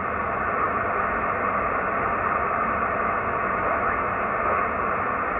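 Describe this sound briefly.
ICOM IC-725 HF transceiver's receiver audio: a steady hiss of 20-metre band noise on upper sideband as the main dial is tuned across the band.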